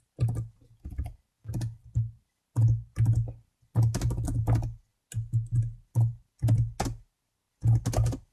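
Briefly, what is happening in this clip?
Typing on a computer keyboard in bursts of rapid key clicks with short pauses between. A low hum comes in with each burst of typing.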